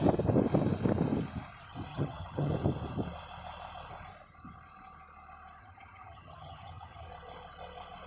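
The Isuzu 6BG1 six-cylinder diesel of a Dalian CPCD60FA forklift revs hard while the hydraulics lift a heavy concrete block on the forks. It surges a few times and drops back to a steady, much quieter idle about four seconds in.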